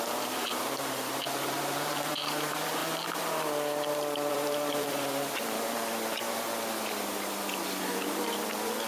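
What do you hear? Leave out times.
Distant car engine revving up and down.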